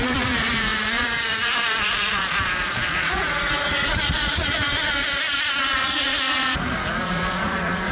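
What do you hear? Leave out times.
Radio-controlled model racing boats running flat out, their small motors giving a high, wavering buzz whose pitch rises and falls as the boats race and turn, with the hiss of spray and water.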